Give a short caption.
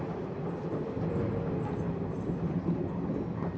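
JR 415 series electric train heard from inside its front cab while running on the track: a steady rumble of wheels and bogies with clicks from rail joints.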